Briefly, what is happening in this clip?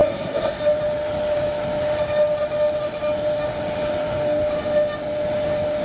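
CNC router spindle running with a steady high whine over a hiss of cutting, as the machine carves wood.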